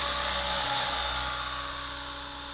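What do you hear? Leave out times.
Electric RC helicopter (T-Rex 600 ESP with a Kontronik Pyro brushless motor) running at flight speed.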